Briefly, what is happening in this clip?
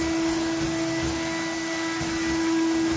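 Singer stick vacuum cleaner running steadily: an even motor whine that holds one pitch over a strong hiss of rushing air.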